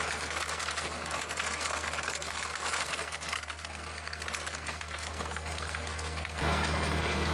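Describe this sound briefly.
Avant compact loader running with its hydraulic chain trencher digging, the chain teeth tearing through stony soil with a steady gritty crackle over the low machine hum.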